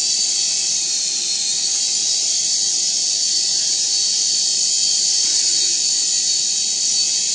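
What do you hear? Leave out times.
Small quadcopter drone flying, its propellers giving a steady high-pitched buzz whose pitch wavers slightly.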